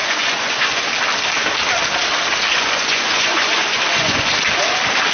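Heavy typhoon rain pouring down onto a yard and its puddles: a dense, steady hiss full of small individual splashes. A brief low rumble comes about four seconds in.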